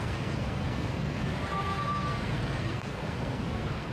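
Steady rumble of distant city traffic heard from a high rooftop, with a faint short high tone about two seconds in.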